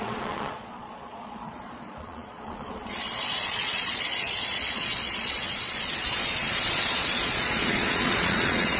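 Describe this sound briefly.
Duronto Express coaches hauled by a WAP-7 electric locomotive rolling slowly in to stop at a platform.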